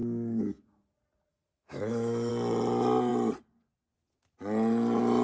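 Angus bull bellowing in long, loud, even-pitched calls: the end of one call, then a full call of about a second and a half, then another beginning near the end. These are a herd sire's challenge bellows to the neighbouring bulls.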